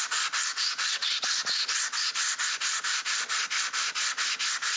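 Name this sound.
sharpening stone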